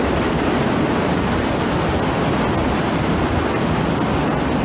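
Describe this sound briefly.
Sea surf breaking and washing onto the shore.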